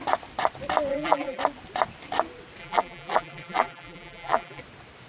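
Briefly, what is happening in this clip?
Kitchen knife chopping on a wooden cutting board.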